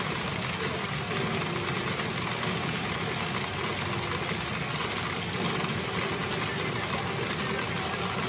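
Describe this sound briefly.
Steady, dense din of a pachinko parlor: the mixed noise of many pachinko machines running.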